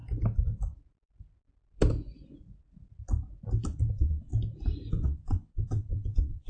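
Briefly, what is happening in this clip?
Typing on a computer keyboard: a run of irregular keystroke clicks.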